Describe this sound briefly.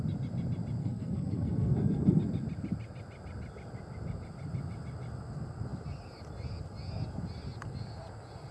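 Small birds calling across an open field.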